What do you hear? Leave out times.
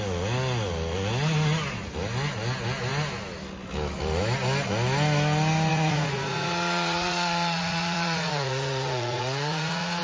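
Gas chainsaw cutting through a large red oak log.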